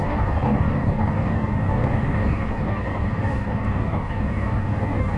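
Running noise of a JR Hokkaido 721 series 4000 subseries electric train (Toshiba GTO inverter) at speed between stations, heard inside motor car Moha 721-4202. It is a steady rumble of wheels on rail with a faint steady high whine.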